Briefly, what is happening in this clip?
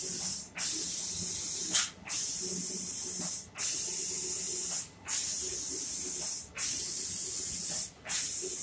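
Automatic spray gun of a furniture spray-painting machine hissing as it sprays a finish coat.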